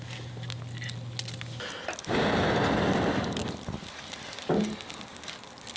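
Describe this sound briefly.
Food frying in a long-handled pan set on campfire coals. Handling noises and a few knocks come first.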